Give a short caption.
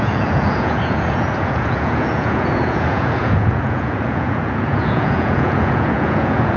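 Steady rushing outdoor background noise, strongest in the low range, with no bird calls standing out.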